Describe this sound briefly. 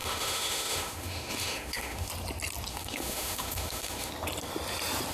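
Close-up eating sounds of several people eating chewy baby octopus and chicken in a spicy sauce: wet chewing and slurping, with many short sharp clicks scattered throughout.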